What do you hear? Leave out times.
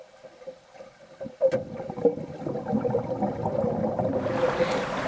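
A child diving into an indoor swimming pool.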